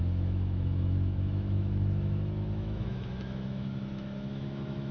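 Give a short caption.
Polaris side-by-side UTV engine running while driving along a trail. The engine note shifts pitch a couple of times as the speed changes.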